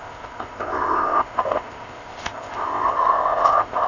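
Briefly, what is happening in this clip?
Chicken calling.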